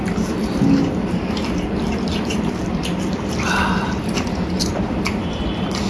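Wet mouth sounds of two people eating spicy Korean fire noodles with chopsticks: slurping and chewing, with scattered small clicks.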